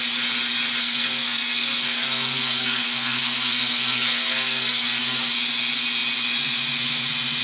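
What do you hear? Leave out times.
Handheld rotary tool spinning a brass wire wheel against a bare die-cast zinc car body, running at a steady speed with an even motor whine. It is brushing tarnish (toning) off the zinc.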